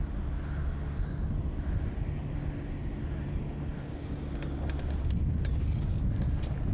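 Wind buffeting the microphone and tyre rumble from a BMX bike rolling over asphalt, a steady low noise throughout. A few sharp clicks and rattles come in the last two seconds.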